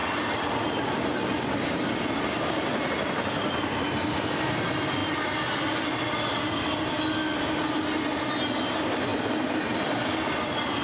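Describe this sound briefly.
Double-stack intermodal container well cars rolling steadily past: a continuous loud rumble and clatter of steel wheels on rail, with a steady tone running under it.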